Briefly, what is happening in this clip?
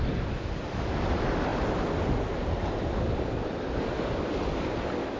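Sea surf breaking and washing over shoreline rocks, with wind buffeting the microphone in a low rumble.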